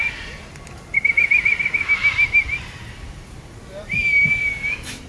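A whistle blown in short blasts: a warbling trill ending just after the start, a longer warbling trill about half a second in, and a shorter steady note about three and a half seconds in.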